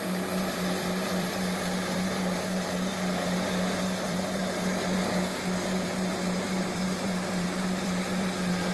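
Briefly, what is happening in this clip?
Walker MDGHS mower's Kubota D722 three-cylinder diesel engine running steadily while its front rotary broom sweeps a concrete street, a loud steady drone.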